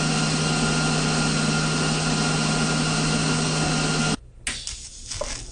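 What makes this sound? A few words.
electric motor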